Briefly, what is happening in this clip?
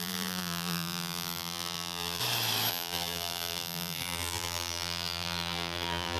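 Pulling tractor's engine at full throttle through a pull.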